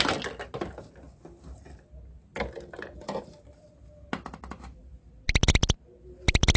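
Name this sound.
toy sink faucet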